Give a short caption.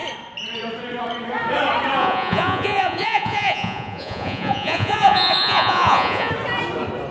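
Basketball game on a hardwood gym floor: the ball bouncing and sneakers squeaking as players run the court, with players' voices calling out, all echoing in the gym.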